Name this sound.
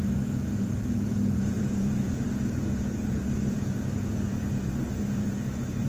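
elevator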